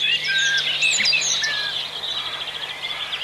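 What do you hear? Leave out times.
Songbirds singing and chirping, many short whistled notes overlapping.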